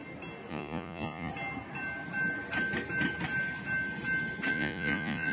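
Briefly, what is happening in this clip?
GO Transit bilevel passenger coaches rolling past, with wheels clattering over the rail joints and steady high ringing tones over the top.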